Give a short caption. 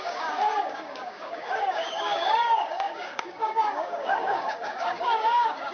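Loud, overlapping shouting voices of stage performers in a comic scuffle, carried through stage microphones.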